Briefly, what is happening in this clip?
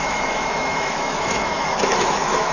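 Hair dryer running steadily, a blowing hiss with a thin high whine, heating vinyl interior film so that it softens and peels off. A few faint light clicks sound over it.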